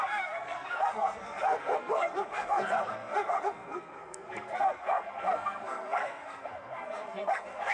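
Giant Schnauzer working dog giving a rapid string of high-pitched yips and whines, several a second, with some louder yelps among them.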